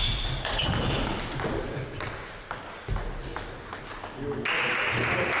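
Table tennis ball clicking sharply off the bats and the table during a rally, with a short ringing ping at the start. About four and a half seconds in, clapping from a small crowd begins as the point ends.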